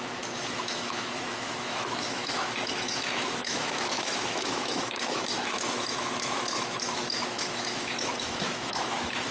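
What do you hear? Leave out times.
Hoofbeats of a horse moving fast on soft arena dirt, an irregular run of soft thuds and small clicks.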